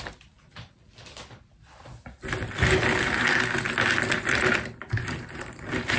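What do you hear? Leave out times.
Cardboard jigsaw puzzle pieces rattling as they pour out of a plastic bag into the box.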